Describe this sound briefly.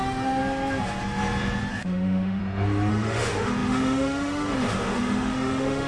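BMW M2 Competition's twin-turbo straight-six at full throttle on track, accelerating hard through the gears: the engine pitch climbs steadily in each gear and drops sharply at every shift, again and again, with a couple of deeper dips where it comes off the throttle.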